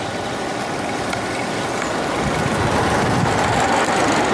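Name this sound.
background noise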